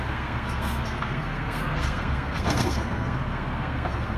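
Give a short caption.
Natural-gas-powered McNeilus AutoReach side-loading garbage truck running steadily at low speed. Short sharp knocks and clanks come now and then.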